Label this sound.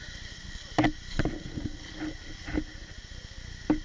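knocks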